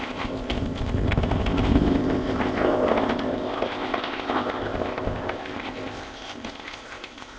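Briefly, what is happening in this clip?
Mountain bike rolling along a dirt singletrack trail: tyres on packed dirt and the bike rattling and clicking over bumps, rising and falling with speed.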